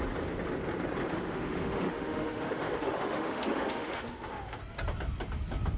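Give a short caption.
Ford F-250 pickup with a Boss DXT plow pushing heavy wet snow.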